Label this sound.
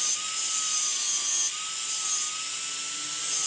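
angle grinder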